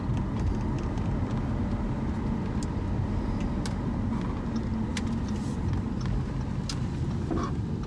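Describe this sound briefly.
Car cabin noise while driving slowly: a steady low rumble of engine and tyres, with a few faint irregular clicks.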